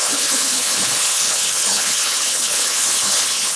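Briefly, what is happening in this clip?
Er-class steam locomotive Er787-46 standing and venting steam with a loud, steady hiss.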